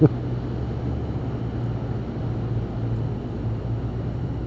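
Motorcycle engine running steadily under way, a low even hum with rushing wind and road noise over it.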